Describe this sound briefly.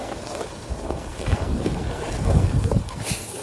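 Wind buffeting the microphone in uneven gusts.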